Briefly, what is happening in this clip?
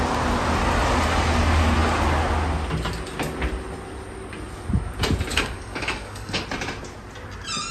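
Footsteps on tiled steps.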